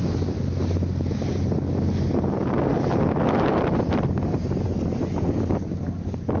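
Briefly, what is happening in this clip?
Wind buffeting the microphone on a moving boat, over the steady low hum of the boat's engine and rushing water.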